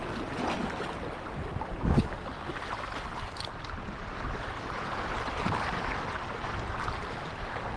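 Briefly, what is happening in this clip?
Seawater washing and lapping at the shore, with wind blowing on the microphone.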